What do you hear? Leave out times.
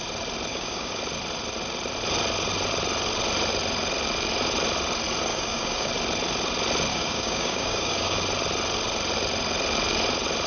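Super 8 cine camera running through a continuous take.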